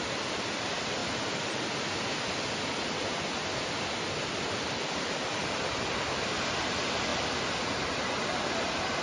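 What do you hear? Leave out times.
Waterfall cascading down a tall, tiered rock face.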